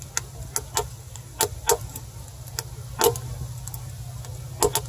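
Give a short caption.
Wood fire burning down to embers inside a small titanium camping stove.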